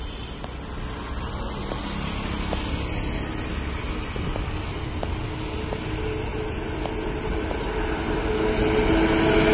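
An Indian Railways WAP7 electric locomotive hauling a passenger train approaches at speed. Its rumble grows steadily louder, and a steady hum of several tones comes in as it draws close near the end.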